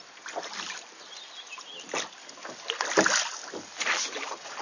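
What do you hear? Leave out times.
Water splashing and slapping against the hull of a small boat in irregular strokes. The outboard motor is not running.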